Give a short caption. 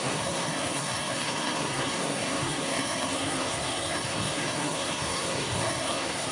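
Top-loading washing machine filling with water: a steady rush of water running into the tub, heard through the closed lid.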